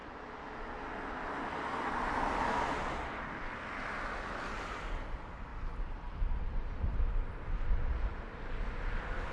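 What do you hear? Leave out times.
Electric-hauled passenger train crossing a rail bridge.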